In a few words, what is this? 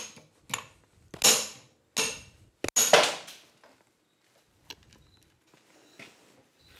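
hammer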